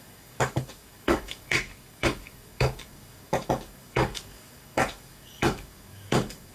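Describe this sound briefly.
A small plastic-handled stamp tapped down again and again onto a paper collage on a craft mat.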